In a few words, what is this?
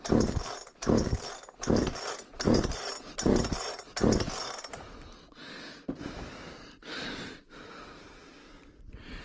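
chainsaw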